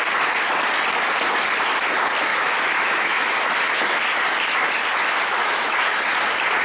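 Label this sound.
applause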